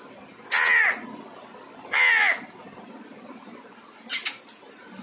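African grey parrot giving two loud, harsh squawks about a second and a half apart, then a brief sharp double click near the end.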